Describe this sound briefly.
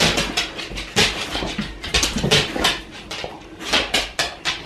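Pit bull whimpering at a dangled chew toy, with many sharp clicks of claws on a hardwood floor as the dogs move about.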